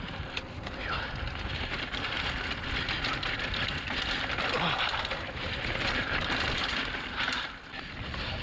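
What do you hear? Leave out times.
Mongoose Ardor X1 mountain bike riding a dirt singletrack: the frame and drivetrain rattle with frequent clicks and knocks over bumps, and the tyres crunch on dirt and stone.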